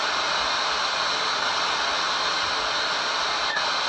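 FM static: a steady hiss from the speaker of a Paramount PMT-52 5-band portable radio as its tuning knob is turned between stations, with no station yet tuned in.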